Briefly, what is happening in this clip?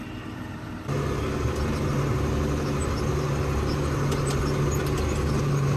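Tractor engine running steadily under load, pulling a disc mower-conditioner through standing hay.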